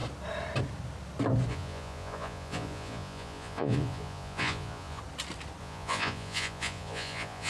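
A handful of scattered knocks and thumps as a person moves around a bare primered truck cab and handles it. The loudest comes about four seconds in.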